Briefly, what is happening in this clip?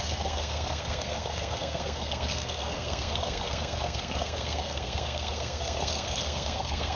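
Three-tier outdoor water fountain running, water trickling and splashing steadily down its tiers.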